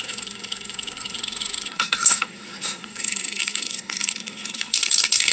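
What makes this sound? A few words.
clinking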